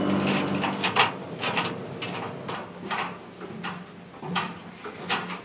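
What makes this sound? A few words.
footsteps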